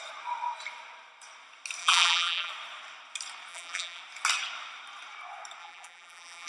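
Ice hockey play heard from the stands: scattered sharp clicks of sticks and puck, and skates scraping on the ice, with a louder scraping rush about one and a half seconds in.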